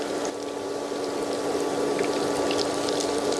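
Oil sizzling and crackling as potato, minced-meat and egg patties shallow-fry in a pan, with scattered sharp pops of spattering oil. A steady low hum sits underneath.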